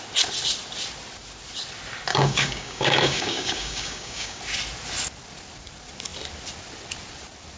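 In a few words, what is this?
nail file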